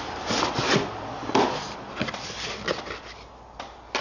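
Cardboard shipping box being unpacked by hand: flaps rustling and folding back and packaging set down on a tabletop, with a couple of sharp knocks about a second in.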